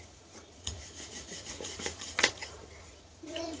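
Wooden rolling pin rolling out dough on a round wooden board: a soft rubbing with a few light knocks of wood on wood. A child's voice starts up near the end.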